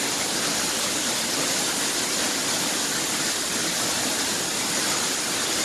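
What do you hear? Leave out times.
Heavy flow of water rushing and churning down a concrete dam spillway chute.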